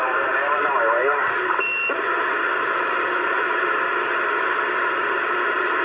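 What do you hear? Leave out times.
A Uniden CB radio's speaker hissing with steady static and several held whistle tones.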